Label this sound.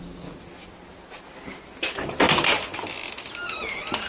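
door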